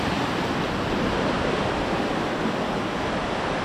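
Rushing water of the Siang and Yamne rivers where they meet, a loud, steady, even rush with no breaks.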